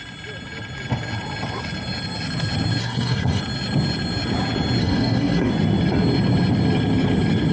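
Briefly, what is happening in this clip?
ED4M electric multiple unit running past a station platform.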